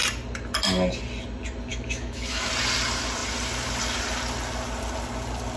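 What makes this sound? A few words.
whisking eggs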